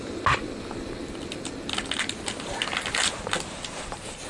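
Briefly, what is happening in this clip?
Hot water poured from a camping kettle into mugs.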